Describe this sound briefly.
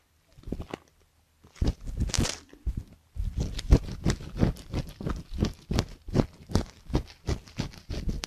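A metal ear hook and tweezers scrape and pick at a hardened crust inside the canal of a silicone ear model, close to the microphone.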